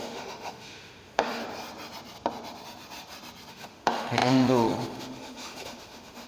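Chalk writing on a blackboard: scratchy strokes with sharp taps each time the chalk comes down on the board.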